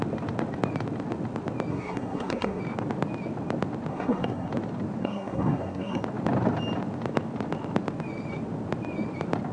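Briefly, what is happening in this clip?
Game-drive vehicle driving along a rough dirt track.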